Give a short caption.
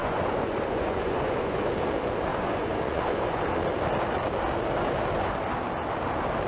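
Yamaha R6 sportbike's inline-four engine heard from onboard under strong wind rush.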